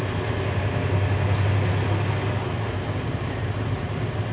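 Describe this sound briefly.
Cummins ISL9 inline-six diesel engine of a NABI 40-SFW transit bus, heard from on board, running steadily as the bus drives with a deep rumble.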